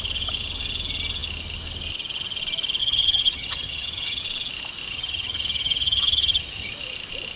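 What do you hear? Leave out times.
Night ambience of animal calls.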